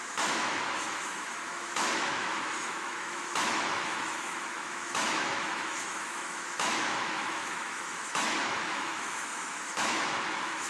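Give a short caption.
A 16-ton closed-die hydraulic forging hammer striking hot steel in its dies.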